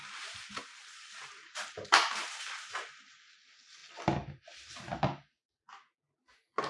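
Fotoplus RL-18 Max ring light being handled: a rustling scrape as it slides out of its foam-lined fabric carry bag, with a sharp knock about two seconds in, then two thumps as it is set down on a table, followed by a few light taps.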